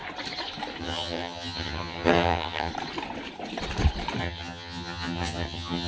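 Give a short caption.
A pack of dogs moving about on a tiled floor: claws clicking and shuffling steps, with sniffing and breathing.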